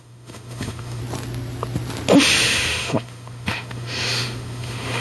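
A person breathing and sniffing close to a phone microphone, with one sharper sniff or snort about two seconds in, over a steady low hum.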